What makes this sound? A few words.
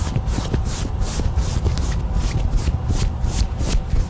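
hand rubbing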